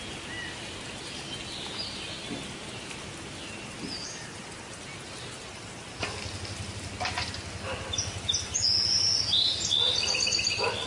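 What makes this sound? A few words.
pouring water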